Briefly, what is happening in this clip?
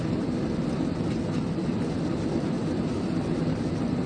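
Jet airliner's engines at takeoff power heard from inside the cabin.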